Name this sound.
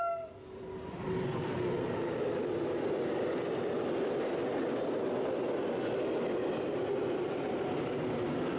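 freight train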